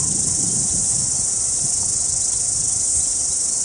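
A dense, steady chorus of insects, high-pitched and unbroken, with a faint low rumble underneath.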